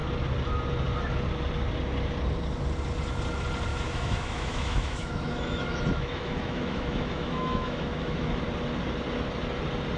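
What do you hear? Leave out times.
Forklift running at the trailer, its engine making a steady rumble and hum.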